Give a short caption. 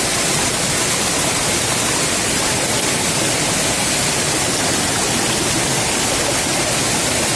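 Small rocky stream in tropical forest, its water rushing steadily, heard close to the water.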